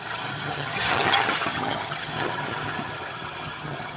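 Water splashing and lapping around a small wooden boat on the sea, under a faint steady hum.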